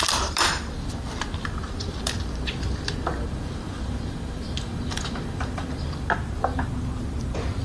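Crunching bites into a crisp fried dough stick (youtiao), loudest in the first second, followed by scattered light clicks and ticks of chewing, chopsticks and tableware.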